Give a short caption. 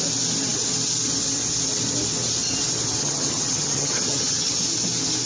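Restaurant kitchen ambience: a steady hiss from the gas stoves and ventilation, with faint indistinct voices underneath.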